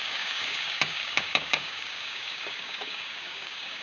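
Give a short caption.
Corned beef frying with garlic in oil in a hot pan: a steady sizzle.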